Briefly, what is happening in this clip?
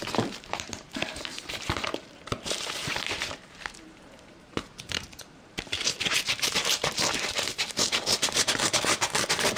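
Yellow padded mailer envelope being handled and torn open, its paper crinkling and tearing in irregular bursts.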